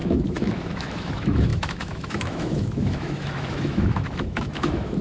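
Coastal rowing boat under way: low rumble of water and wind on the microphone, broken by irregular sharp knocks and splashes from the rowing.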